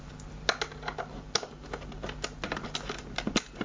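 A small screwdriver working a screw out of a plastic toy casing: a run of irregular sharp clicks and taps as the tip catches and turns the screw and the plastic is handled.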